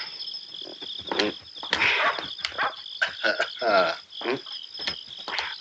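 Crickets chirping steadily, with scattered short clicks and a brief falling voice-like sound about four seconds in.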